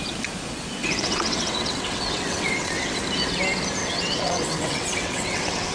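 Songbirds singing in the surrounding trees: repeated high trills and chirps from several birds over a faint steady background hum, with a few soft clicks.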